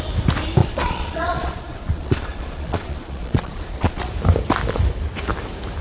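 Footsteps on a stone-stepped forest trail: a series of soft, uneven thuds, about one or two a second.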